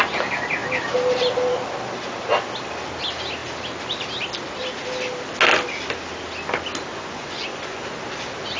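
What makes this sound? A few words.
metal trim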